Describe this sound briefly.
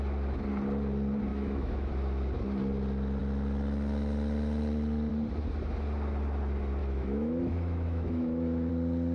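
Maserati MC20's twin-turbo V6 under hard acceleration, heard from outside at the rear of the car: the revs climb steadily and drop sharply at each gearshift, several times over.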